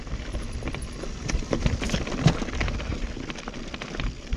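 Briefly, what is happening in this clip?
Mountain bike rolling down a rocky, gravelly singletrack: tyres crunching over gravel and stones, with the bike rattling and clicking over the bumps.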